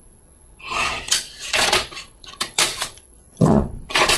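Plastic shrink-wrap being crinkled and torn off a packaged book-and-cassette set, in a series of irregular crackles after a brief quiet start. A louder thump comes a little under four seconds in.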